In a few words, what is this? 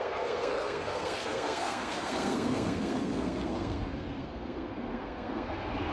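jet engine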